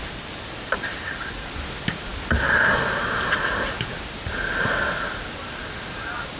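A few sharp knocks, the loudest about two seconds in, with faint distant voices in between.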